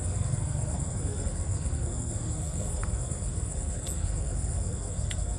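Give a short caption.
Insects chirring steadily, a high-pitched pulsing drone, over a low rumble, with a few faint ticks scattered through.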